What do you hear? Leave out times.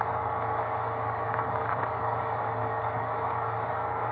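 MerCruiser 140 hp 3.0 L four-cylinder sterndrive engine running steadily as the boat cruises, heard from inside the cabin.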